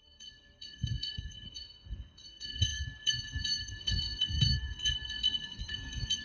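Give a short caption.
Several cowbells clanking irregularly, each strike leaving a lingering ring at a few different pitches, with a low irregular rumble underneath.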